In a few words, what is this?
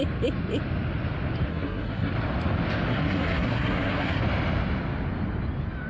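ocean surf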